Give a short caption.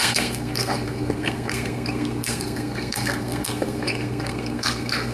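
A person biting and chewing deep-fried pork spare ribs close to the microphone: irregular crisp crunches and mouth clicks.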